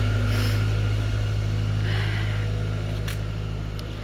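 Steady low engine hum of road traffic, easing slightly toward the end.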